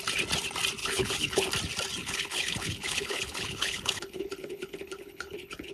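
Liquid pouring into yogurt to make lassi: a steady splashing pour that thins to a lighter trickle about four seconds in.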